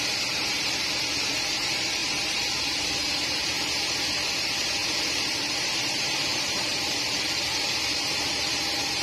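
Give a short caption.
Large sawmill band saw running steadily, its vertical band blade cutting lengthwise through a teak log.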